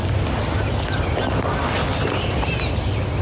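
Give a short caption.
Footsteps through brush and leaf litter, with scattered light snaps and rustles.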